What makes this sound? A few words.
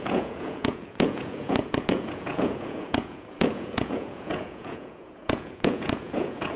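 fireworks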